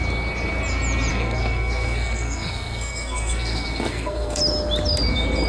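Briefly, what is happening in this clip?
Outdoor ambience of birds chirping intermittently over a steady low rumble.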